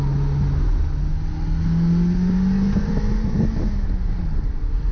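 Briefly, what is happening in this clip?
BMW E30 M3's S14 four-cylinder engine heard from inside the cabin during a track lap, under heavy wind and road rumble.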